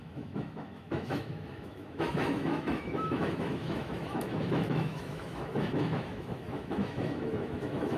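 JR East E233 series electric train running on the rails, heard from inside the driver's cab: a steady rumble with irregular wheel clacks over rail joints and points, louder from about one and a half seconds in.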